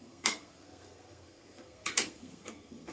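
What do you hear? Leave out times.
Handling sounds of a plastic mains plug and its cord: several sharp clicks and light knocks.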